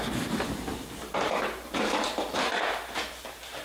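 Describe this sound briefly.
Trading-card pack wrappers crinkling and rustling as packs are handled, in several short bursts.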